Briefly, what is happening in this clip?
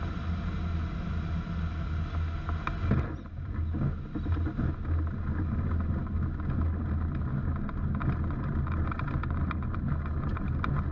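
Airflow rushing over the cabin of a Kitfox light aircraft gliding in with its engine stopped.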